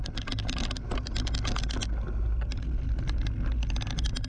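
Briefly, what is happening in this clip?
Mountain bike riding fast down a dirt forest trail: constant rattling and knocking from the bike over the rough ground, over tyre noise and a heavy wind rumble on the action camera's microphone.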